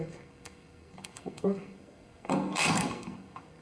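Setting levers on the pinwheels of a 1920s Rapid pinwheel calculator being moved with a finger, clicking through their detents as a number is entered. A louder, noisier stroke comes about two and a half seconds in.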